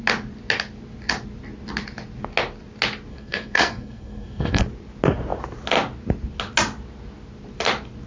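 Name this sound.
high heels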